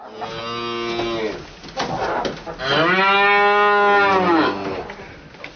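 Cattle mooing twice: a shorter moo near the start, then a longer, louder moo about three seconds in whose pitch rises and then falls.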